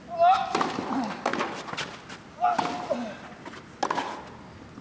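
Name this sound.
tennis rally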